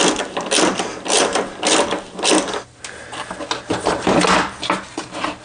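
Socket ratchet clicking in quick strokes, about two a second, as bolts on a plastic radiator fan shroud are worked loose. This is followed about four seconds in by a louder plastic clatter and knock as the upper fan shroud is pulled free.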